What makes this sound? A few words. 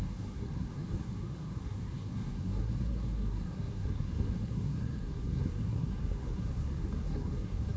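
car interior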